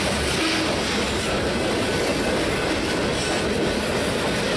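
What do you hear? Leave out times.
Freight cars of a mixed manifest train rolling past close by: a steady, loud rolling noise of steel wheels on rail that does not let up.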